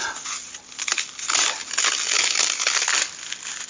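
Silicone rubber mold being peeled off raw, unsealed foam: irregular crackling and tearing, loudest about one and a half seconds in, as the rubber rips the foam surface away with it. With no sealer, the rubber has bonded to the foam.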